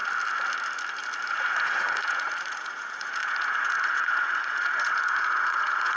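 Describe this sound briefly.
Underwater ambience recorded through a camera's waterproof housing: a steady, muffled hiss with many faint scattered clicks and crackles.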